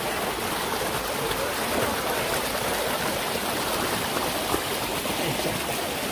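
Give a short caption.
Mountain stream running steadily, with a little faint talk in the background.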